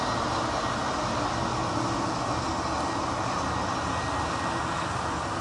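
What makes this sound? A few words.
engine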